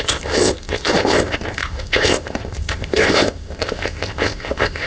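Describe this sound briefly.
Close-miked chewing and biting of noodles and meat, with wet mouth clicks.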